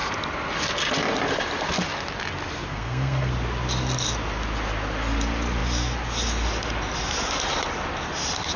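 Rustling and crackling about half a second in, then a low steady hum for about four seconds, with faint scattered ticks.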